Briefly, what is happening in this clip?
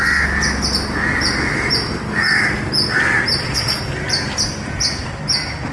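Crows cawing repeatedly, in short calls that come singly or two or three at a time.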